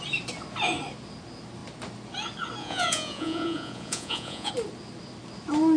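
A house cat meowing in several short falling calls, the longest about two and a half seconds in, with light clicks of trading cards being handled.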